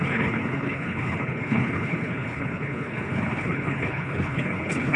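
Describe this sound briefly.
Fishing boat's engine running steadily.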